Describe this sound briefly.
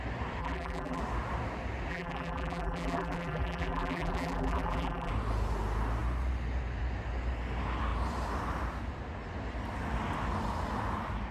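Distant steam-hauled train running.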